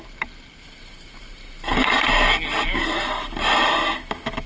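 Scraping and rubbing noise that starts about two seconds in with a few sharp clicks, the loudest moment, then carries on more softly.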